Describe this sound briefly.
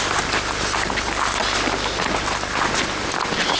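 Footsteps through tall dry grass and low scrub.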